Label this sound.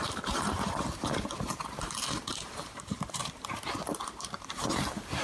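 plastic sheeting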